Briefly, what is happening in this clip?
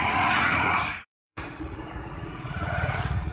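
Road traffic on a highway: vehicles passing one after another.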